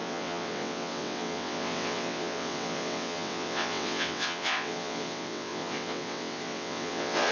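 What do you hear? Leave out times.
Steady rushing background noise of a working kitchen.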